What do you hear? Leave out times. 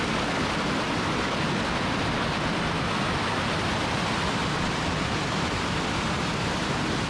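Steady, even rush of water from a wall of small waterfalls cascading over rock ledges into shallow pools.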